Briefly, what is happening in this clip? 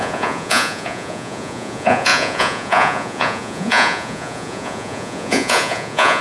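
Sharp metallic clinks and clanks, about ten of them at irregular intervals, from the aluminium rails and bolt hardware of a homemade screen-mesh stretcher being adjusted by hand.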